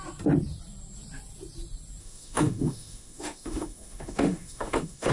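A series of sharp, unevenly spaced knocks and clacks, about seven of them, the loudest about half a second in, near two and a half seconds in and near the end.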